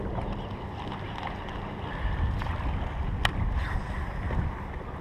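Low wind rumble on a chest-mounted camera's microphone aboard a bass boat, swelling from about two seconds in, with one sharp click about three and a half seconds in.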